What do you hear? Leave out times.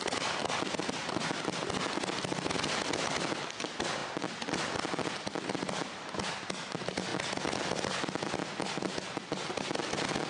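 Fireworks display: aerial shells bursting in a rapid, unbroken barrage of bangs and crackling.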